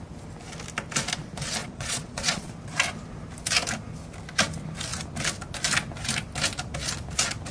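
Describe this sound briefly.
Chef's knife chopping and scraping garlic cloves with salt on a plastic cutting board, working them into a puree.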